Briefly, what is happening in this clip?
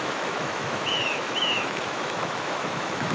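Steady rushing of fast-flowing floodwater.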